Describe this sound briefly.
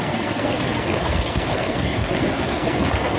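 Steady rushing of creek water churning white as it pours along a concrete wall.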